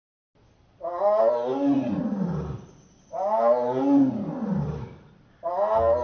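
A big cat roaring three times, each long roar falling in pitch toward its end, starting about a second in; the third runs on past the end.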